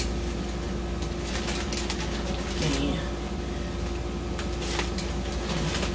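Scissors snipping through a plastic courier mailer bag: irregular sharp cuts and crinkles of the plastic, over a steady hum.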